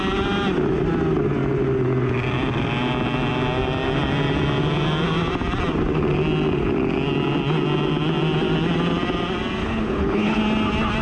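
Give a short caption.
Single-cylinder racing kart engine at full throttle.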